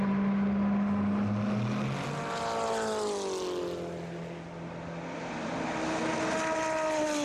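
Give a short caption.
Chrysler Viper GTS-R's V10 racing engine at speed.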